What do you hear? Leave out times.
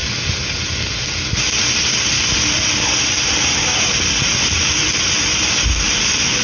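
Steady, faint hiss from a CRT television playing the silent FBI warning section of a VHS tape, with no soundtrack.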